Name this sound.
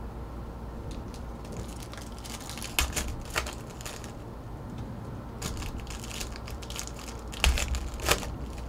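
card pack wrapper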